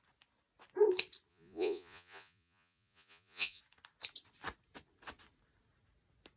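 Small thread snips clicking as the loose jump threads between embroidered letters on vinyl are trimmed: a scatter of short sharp snips. About half a second in come two brief voiced sounds, louder than the snips.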